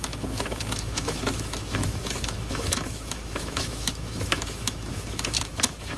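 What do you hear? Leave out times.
Irregular light clicks and taps of 3D-printed plastic frame parts being handled and aligned, over a steady low hum.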